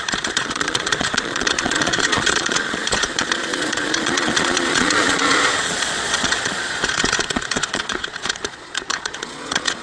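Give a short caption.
Honda CR250 single-cylinder two-stroke dirt bike engine being ridden, revving up and dropping back again and again, with a constant crackle of clicks.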